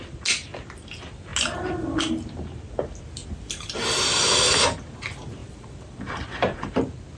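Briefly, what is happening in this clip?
Close-miked chewing and wet lip smacks of a man eating rice and dal, with soft squishes of his fingers mixing rice on a metal plate. The sounds come as many short, irregular clicks.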